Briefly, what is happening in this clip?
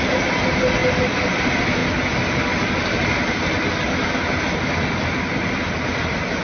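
Steady running rumble and hum of a moving vehicle heard from inside.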